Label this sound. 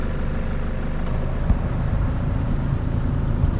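vehicle engine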